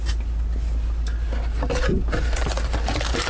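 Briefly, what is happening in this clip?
A trading card pack wrapper crinkling and cards being handled.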